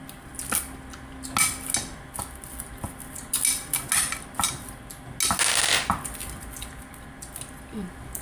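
A handful of sharp clinks and knocks of a plate of sliced guava being handled on a wooden board, with a longer crackling burst about five and a half seconds in.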